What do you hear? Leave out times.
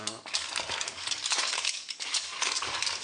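A pepper mill grinding in runs of rapid clicks and crunches, with mussel shells clattering in the pot.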